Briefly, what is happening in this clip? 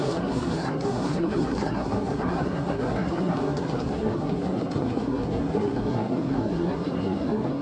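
Automatic car wash heard from inside the car: rotating wash brushes scrubbing over the windscreen and body while water sprays onto the glass, a loud, steady rush and rumble.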